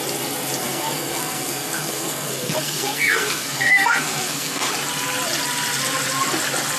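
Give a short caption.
Water running steadily from a faucet into a stainless steel trough sink while a toddler washes her hands under the stream.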